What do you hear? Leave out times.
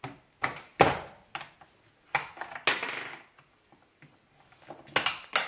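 Plastic casing of a box fan being handled, turned and set down on a board: irregular knocks, clacks and short scrapes of hollow plastic parts.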